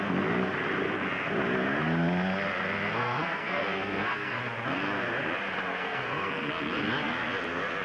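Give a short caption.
Yamaha PW50's small two-stroke single-cylinder engine revving up and down in uneven swells while the bike is stuck in a muddy puddle.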